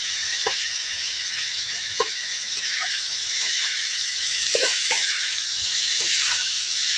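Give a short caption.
Diced green beans, carrot and Chinese sausage sizzling in a metal wok as a metal spatula stirs and turns them, with scattered clicks and scrapes of the spatula on the pan.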